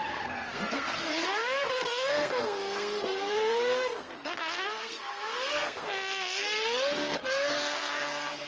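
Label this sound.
rotary engine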